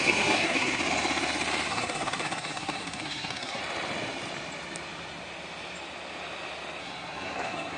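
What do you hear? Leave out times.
Sikorsky UH-60 Black Hawk helicopter flying low overhead, a steady rotor and turbine sound.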